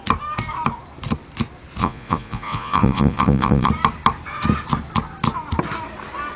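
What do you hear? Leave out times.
Cleaver chopping garlic cloves on a thick wooden chopping block.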